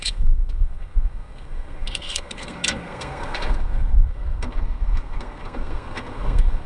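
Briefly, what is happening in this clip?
Scattered clicks and taps of a screw being started by hand with a screwdriver into a metal tailgate lockbox, over a wavering low rumble.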